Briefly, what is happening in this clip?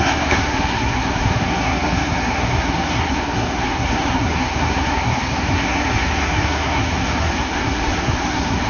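IHI IS-010A mini excavator's two-cylinder Isuzu S2K70C diesel engine running steadily while the boom and arm are worked.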